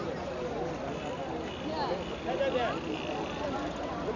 W End Beach Rd, Kanyakumari, Tamil Nadu, India - sunset 3 seas point
sunset 3 seas point Kaniyakumari. Known to be the southern most tip of the Indian Sub Continent where the Bay of Bengal, Indian Ocean and the Arabian Sea meet. known for pilgrimage and tourism is on the southernmost point of Indian sub-continent. An ancient temple of Goddess and Vivekanand Rock Memorial along with statue of Thiruvalluvar is the major attraction. This is also a Sunrise and Sunset point (Both)